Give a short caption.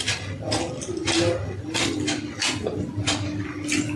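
Close-up eating sounds of a man chewing a mouthful of biryani.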